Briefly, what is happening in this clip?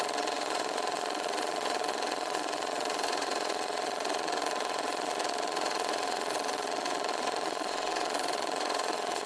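8mm film projector running: a steady, unchanging mechanical whir with a strong hum.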